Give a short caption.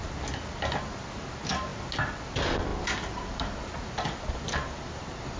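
Irregular light metallic clicks and knocks as a heavy air compressor is shifted into place on its steel frame.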